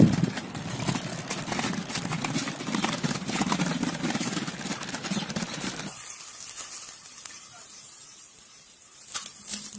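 Small plastic wheels of a child's three-wheeled kick scooter rolling over paving stones: a rattling rumble with many small clicks and a bump at the start. It stops abruptly about five and a half seconds in, leaving quieter open-air background.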